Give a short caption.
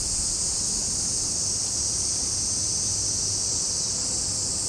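Steady high-pitched chorus of insects.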